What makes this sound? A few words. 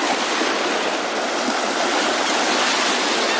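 ocean waves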